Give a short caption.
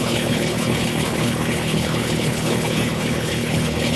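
Small engine of a rice harvester running steadily at an even speed.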